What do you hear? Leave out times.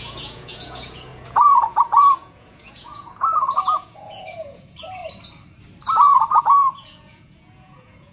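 Zebra doves cooing.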